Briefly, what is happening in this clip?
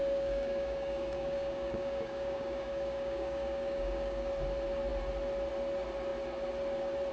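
Fadal CNC vertical machining center humming with a steady, constant whine while the Z axis is jogged and the spindle is brought down.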